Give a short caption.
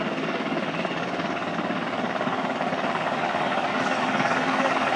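Low-flying Black Hawk military helicopter.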